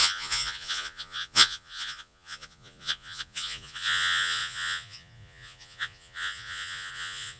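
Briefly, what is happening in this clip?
Underwater recording from a camera housing towed on a fishing line: irregular clicks, scrapes and rattles.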